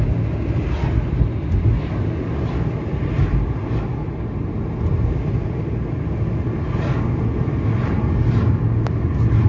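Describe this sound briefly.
Steady low road and engine rumble of a car driving, heard from inside the cabin, with a few brief clicks scattered through it.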